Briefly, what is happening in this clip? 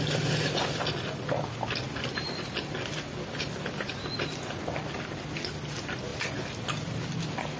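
Close-miked eating of chicken biryani by hand: fingers squishing and mixing the rice, and chewing, with many small clicky mouth and food sounds.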